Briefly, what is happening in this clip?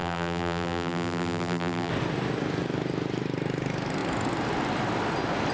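Heavy road traffic: diesel container lorries passing close by, mixed with motorbikes, with occasional horn toots.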